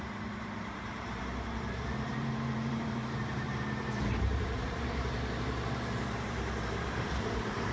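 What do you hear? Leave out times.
Volvo L150 wheel loader's diesel engine running.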